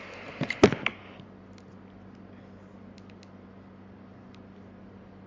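Handling noise at a computer desk: a short hiss and a quick cluster of sharp clicks and knocks about a second in, then a few faint ticks over a steady low hum.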